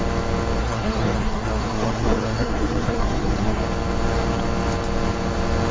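Steady electrical mains hum with a layer of hiss, the background noise of the narration's recording setup.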